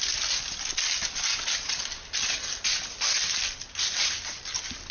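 Footsteps crunching through dry fallen leaves on concrete, about two steps a second.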